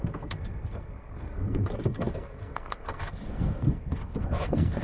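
Offshore fishing-boat deck sounds: a steady low rumble of wind and water, with scattered short knocks and clicks of gear being handled.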